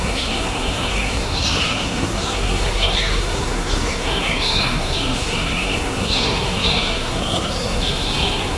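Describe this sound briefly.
Many songbirds calling and singing at once: a dense chorus of short, high chirps and trills, over a faint steady hum and a low background rumble.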